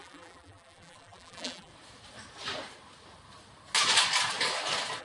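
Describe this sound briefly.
Clothes rustling as they are packed and smoothed into an open hard-shell suitcase.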